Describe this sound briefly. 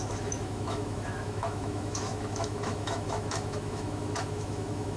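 Small screwdriver tightening the small screws that hold the focusing hood on a Ricohflex twin-lens reflex camera, giving scattered light metallic clicks and ticks over a steady low hum.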